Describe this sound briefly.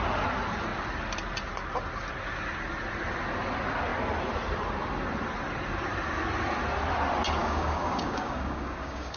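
A few light metal clicks of a slotted spatula and spoon against a stainless pot as pieces of fish in a simmering coconut rundown are turned.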